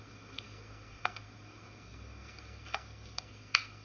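Plastic fishing-line spools being handled, giving four short sharp plastic clicks, the last the loudest, over a steady low hum.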